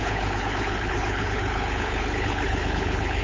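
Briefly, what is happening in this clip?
1966 Massey Ferguson 135 tractor engine idling steadily, with an even, rapid firing beat.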